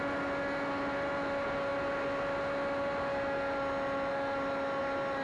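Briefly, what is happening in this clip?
Cox .049 two-stroke glow engine of a model airplane running at full speed in flight: one steady high-pitched drone with overtones.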